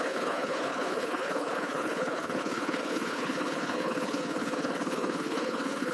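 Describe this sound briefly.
Single-cylinder water-cooled diesel engine of a walk-behind power tiller running steadily under load as it puddles a flooded paddy field, its engine due for new piston rings.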